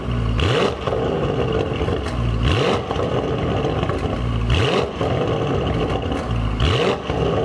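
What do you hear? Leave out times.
Twin-turbo V8 of a Porsche 971 Panamera GTS fitted with a catless downpipe and valvetronic cat-back exhaust, blipped repeatedly.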